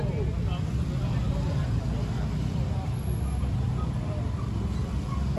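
Motorcycles idling in a low, steady rumble among a gathered crowd, with people talking over it.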